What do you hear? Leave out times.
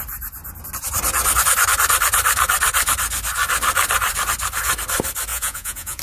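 Pencil shading on paper on a clipboard: rapid back-and-forth scribbling strokes in long stretches.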